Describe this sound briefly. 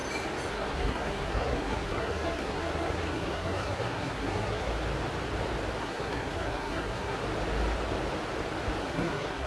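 Steady background hiss and low hum from an open microphone.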